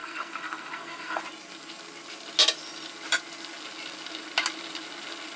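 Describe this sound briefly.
Soup simmering in an aluminium pot, stirred with chopsticks to swirl beaten egg into ribbons.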